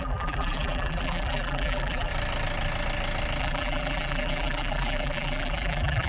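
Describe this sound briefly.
A vehicle engine running steadily at idle.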